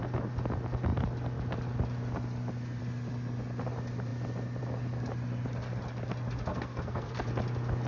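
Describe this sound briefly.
Yamaha 150 four-stroke jet outboard (105 hp at the jet) running at speed, pushing an aluminum jet boat.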